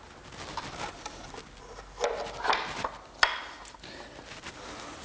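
Cut plywood woodblock pieces being shifted and fitted together by hand on a concrete floor: faint scraping with a few light wooden knocks, three sharper ones between about one and a half and three and a half seconds in.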